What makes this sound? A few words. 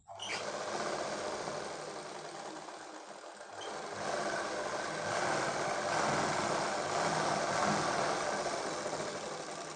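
sewing machine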